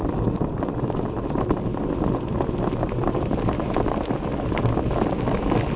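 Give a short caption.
Mountain bike riding down a dirt and gravel trail: a steady rumble of tyres and wind buffeting the camera microphone, with constant small rattles and clicks from the bike over the rough ground.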